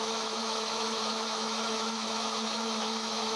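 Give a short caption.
Countertop blender motor running, blending a beet and strawberry smoothie.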